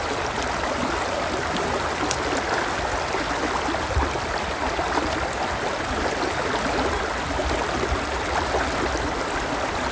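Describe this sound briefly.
The Spree river rushing: a steady, even flow of water noise, with a few brief ticks.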